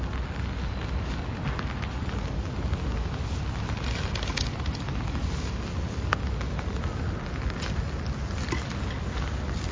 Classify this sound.
Soundscapes > Other